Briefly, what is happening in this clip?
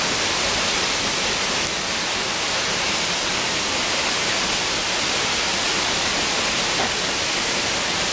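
Waterfall's steady rushing hiss, brightest in the high range.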